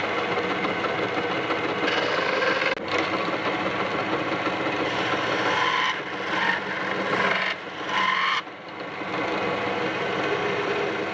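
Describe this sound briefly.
Wood lathe running with a hand-held tool scraping against a spinning wooden spindle, giving a steady dense scraping over the lathe's hum.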